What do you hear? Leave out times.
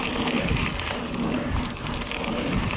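Mountain bike riding a dirt singletrack: a steady crackling rush of tyres over dirt and stones.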